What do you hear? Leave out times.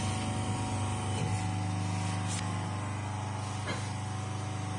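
Automatic injection molding machine for water-gallon caps running with a steady low hum from its motor and hydraulics, with a few sharp clicks.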